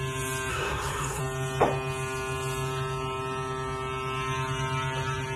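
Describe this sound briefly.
Electric hair clippers running with a steady buzz while shaving a head down to stubble.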